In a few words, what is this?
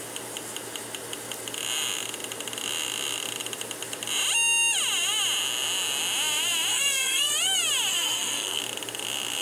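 leak detector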